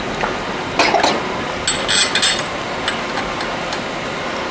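A few light metallic clinks and scrapes from a crash guard's mounting bolts and bracket being handled and fitted, over a steady background hiss. The clinks come about half a second in and again around one and a half seconds in.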